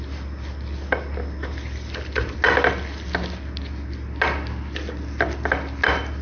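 Gloved hand rubbing seasoning into raw beef tenderloin steaks on a ceramic plate: scattered short slaps, squelches and clicks of meat and glove against the plate, clustered about two seconds in and again later, over a steady low hum.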